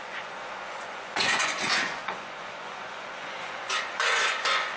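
Green steel machine frame being lifted out of a wooden shipping crate, knocking and clanking against the crate. Two sharp knocks come about one and a half seconds in, then a cluster of clanks around four seconds in.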